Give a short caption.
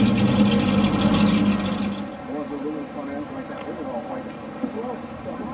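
Chrysler 426 Hemi V8 with dual four-barrel carburettors in 1968 muscle cars.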